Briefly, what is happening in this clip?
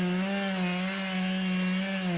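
Stihl MS 661 two-stroke chainsaw cutting into a large oak stump at full throttle.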